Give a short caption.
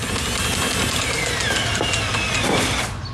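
Truck camper's hand-cranked corner jack being wound to raise the camper.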